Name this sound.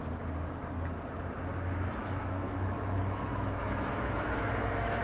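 vehicle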